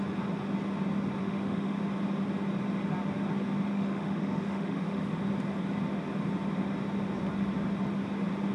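Cabin noise of a Boeing 757 taxiing on the ground: a steady rush from the engines at idle and the cabin air, with one constant hum running through it.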